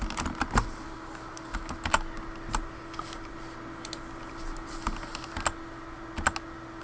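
Computer keyboard keystrokes and clicks at irregular intervals, a shortcut such as Ctrl+L pressed again and again to simplify a vector path, over a faint steady hum.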